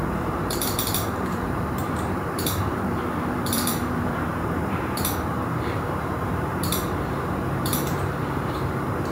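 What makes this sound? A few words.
keyboard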